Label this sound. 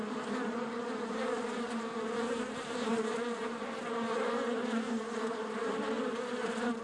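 honeybees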